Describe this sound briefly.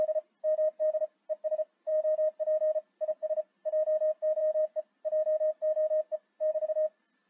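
Morse code (CW) from a Flex 6600M software defined radio: one steady pitched tone keyed on and off in short dits and longer dahs, sending a speech-converted location message.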